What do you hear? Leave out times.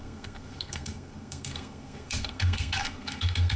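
Typing on a computer keyboard: two runs of quick keystrokes with a quieter pause between them.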